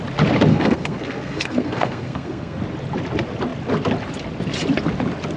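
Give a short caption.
Irregular knocks and taps on a small fishing boat, over water lapping at the hull.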